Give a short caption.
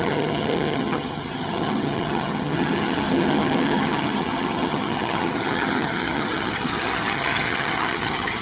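A 4x4 SUV's engine revving up and down as it drives through a deep muddy rut, tyres churning mud and splashing through water.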